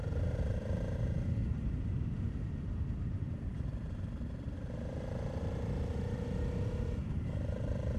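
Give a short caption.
Honda Transalp 700 V-twin motorcycle engine under way, its revs repeatedly climbing and dropping briefly at gear changes.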